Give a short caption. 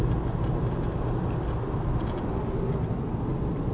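Steady cabin noise of a car moving at road speed: a low engine hum under an even rumble of tyres and road.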